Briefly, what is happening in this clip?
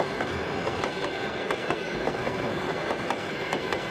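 A passenger train hauled by a Škoda-built ChS7 electric locomotive passing at speed. Its wheels click over the rail joints in a fast, steady rhythm, with a steady high whine above.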